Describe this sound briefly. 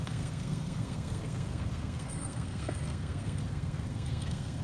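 Steady low rumble of vehicle engines as an SUV and cars creep slowly through deep mud.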